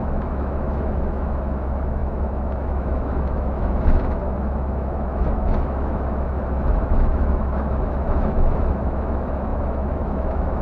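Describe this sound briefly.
Steady drone of a Scania coach's engine and tyres from inside the cab while cruising at highway speed, with a deep rumble underneath. A few brief knocks stand out.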